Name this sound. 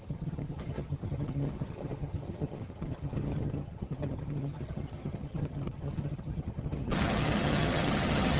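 bus engine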